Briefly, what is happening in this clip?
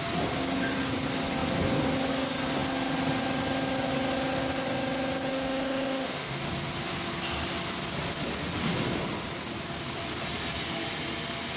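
Sawmill cutting line running: band saw, circular saws and roller conveyors making a loud, steady machinery din.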